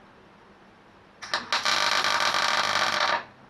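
MIG welding arc crackling as a short weld is laid on thin steel body panel, tacking a repair piece into a rusted tailgate window frame. After two brief sputters as the arc strikes, it burns for about a second and a half and stops abruptly.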